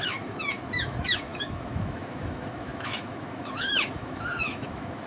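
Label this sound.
parakeet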